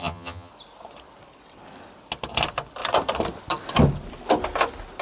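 Metallic clicks and rattles at the latch of a Kobelco SK75 excavator's cab door as it is unlocked and opened: a few light clicks at first, then a busy run of clicks and knocks from about two seconds in, loudest around four seconds in.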